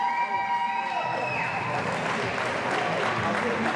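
Audience applauding, swelling in after about a second and a half. The applause is preceded by a few steady held tones.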